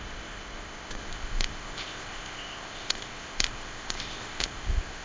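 Computer mouse buttons clicking: about six sharp single clicks at irregular spacing, over a steady background hiss.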